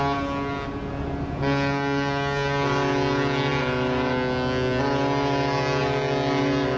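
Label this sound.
ship horn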